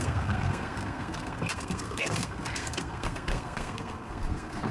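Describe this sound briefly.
Scattered knocks, thumps and clattering in an aluminum boat as a dog and a Canada goose scuffle.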